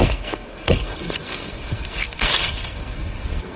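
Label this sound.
chopping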